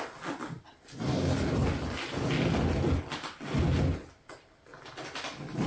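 Clothing being fastened on: long rasping pulls with rustling from about a second in, a shorter pull near the four-second mark, and fainter rustling at the end. A long boot zip drawn up a tight shaft would make this sound.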